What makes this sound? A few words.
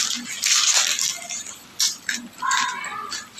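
paper wrapper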